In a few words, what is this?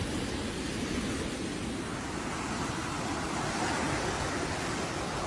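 ocean waves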